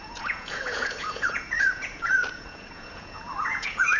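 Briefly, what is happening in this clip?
Birds chirping busily in short, rapid calls, with scattered small clicks from the fish being picked apart by hand.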